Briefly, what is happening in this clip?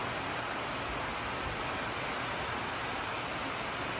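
Heavy downpour: a steady hiss of rain falling on leaves and roofs.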